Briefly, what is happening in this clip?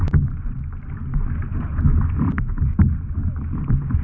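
Wind buffeting the microphone of a bow-mounted camera on a racing surfski, over water rushing and splashing along the hull as the paddler's wing paddle strokes on either side. Scattered sharp ticks run through it, like spray droplets striking the camera.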